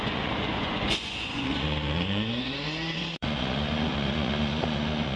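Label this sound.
engine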